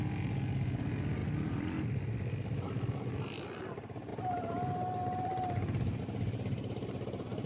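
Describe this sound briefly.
Off-road vehicle engines running, a loud rough low rumble.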